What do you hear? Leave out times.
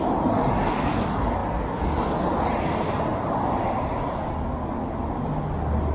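Road traffic on a wet street.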